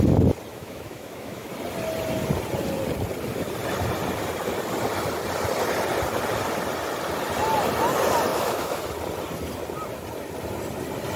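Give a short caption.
Ocean surf washing up the sand: a steady rushing that swells and eases as each wave runs in and draws back.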